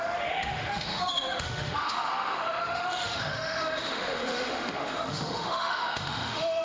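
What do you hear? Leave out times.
Indoor volleyball rally in an echoing gymnasium: sneakers squeaking on the hardwood court, sharp ball hits, and players and spectators shouting.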